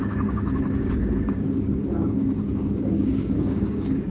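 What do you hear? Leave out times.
Coloured pencil scratching on paper, on and off with short pauses, over a steady low hum.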